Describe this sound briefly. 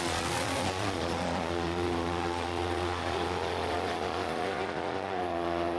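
Ram 1500 pickup's Hemi V8 idling.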